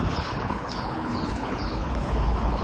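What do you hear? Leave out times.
Footsteps on a concrete floor while walking.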